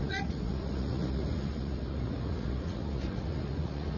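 Steady low rumble of ocean surf, with wind buffeting the microphone.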